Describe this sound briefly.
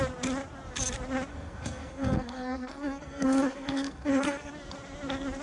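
Honeybees buzzing close to the microphone around an opened hive.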